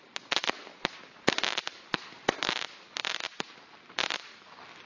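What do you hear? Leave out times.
T-Sky 'U.S. 101 Airborne' 18-shot daytime parachute cake firing.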